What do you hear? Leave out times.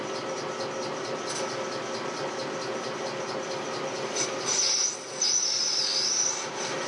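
Metal lathe running steadily with a constant hum and whine while taking a light facing cut on a brass part.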